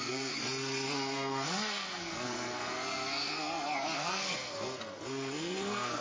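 Small two-stroke petrol engine of a large-scale RC buggy running hard, revving up and down again and again as it is driven.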